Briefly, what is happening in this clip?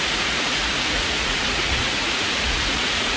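Water pouring steadily over a low concrete dam spillway and splashing into the pool below, a dense, even rush.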